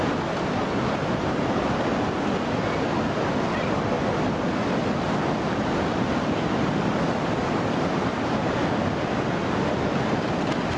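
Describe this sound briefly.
Tsunami floodwater surging through a street: a loud, steady rush of churning water.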